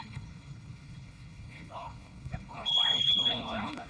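A referee's whistle blown once, a short steady high blast about three seconds in, the loudest sound here, over people talking.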